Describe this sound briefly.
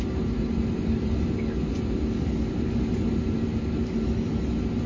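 Steady cabin drone of an Airbus A321neo taxiing on the ground: a low rumble with a steady hum.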